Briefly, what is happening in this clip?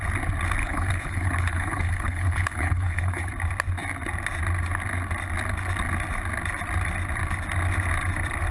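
Mountain bike riding over a dirt trail, heard through a camera clamped to the seatpost: a steady wind and rolling rumble with scattered sharp knocks and rattles from bumps in the trail.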